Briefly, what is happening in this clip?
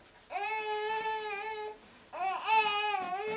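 A baby fussing: two drawn-out, high-pitched cries.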